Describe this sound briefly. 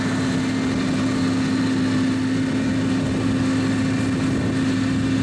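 Tractor diesel engine running steadily under load as it drives a Kuhn power harrow through dry, ploughed soil, a constant drone.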